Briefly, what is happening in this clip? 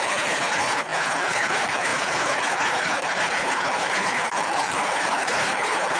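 Children's electric mini train ride running round its small circular steel track: a steady noise of the wheels on the rails.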